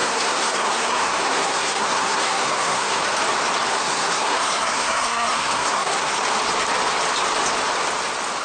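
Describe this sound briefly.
Steady heavy rain: a dense, even hiss of falling rain with many small drop ticks, and no thunder.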